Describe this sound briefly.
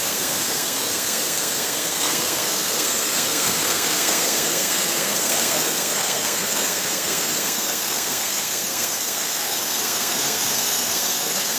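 Torrential typhoon rain pouring steadily on leaves and ground, a dense even hiss.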